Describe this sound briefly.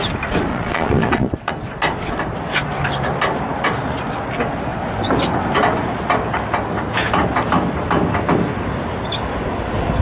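A vehicle engine runs steadily under a string of short metal clicks, knocks and rattles.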